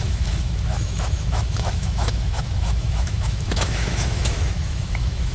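Dry leaves and twigs on a forest floor crackling and rustling underfoot and under hand, in many irregular sharp clicks, over a low rumble.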